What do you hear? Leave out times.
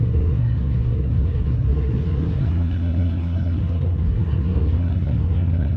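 Harley-Davidson Road Glide Special's Milwaukee-Eight 114 V-twin running under way through Vance & Hines Power Duals headers and Cobra Neighbor Hater slip-on mufflers. It is a steady, loud exhaust note, and the engine's pitch shifts a few times along the way.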